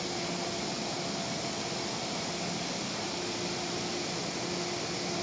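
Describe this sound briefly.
Steady hum of an MTR M-Train standing at an underground platform with its doors open, with several held tones over an even hiss from its auxiliary and air-conditioning equipment.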